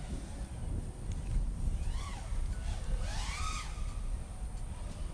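A 5-inch FPV freestyle quadcopter with its motors flipped into a pusher layout, its motor whine heard from the ground, rising and falling in pitch twice near the middle as the throttle goes up and down. A heavy low rumble of wind on the microphone runs underneath.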